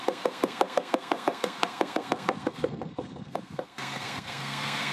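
Hammer tapping rapidly and evenly on the formwork, about five taps a second and growing fainter, to settle the fresh mortar and drive out air bubbles. The taps stop about four seconds in, giving way to wind buffeting the microphone.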